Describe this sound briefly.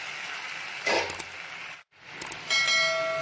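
Mutton curry sizzling and bubbling in a kadai on the stove.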